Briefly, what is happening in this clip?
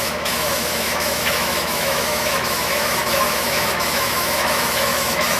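Airless paint sprayer spraying pre-catalysed lacquer: a steady hiss from the spray gun with a steady hum underneath.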